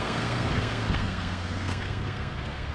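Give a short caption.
A car's engine and tyres on a wet, slushy street as an SUV drives close past, with a steady low engine hum.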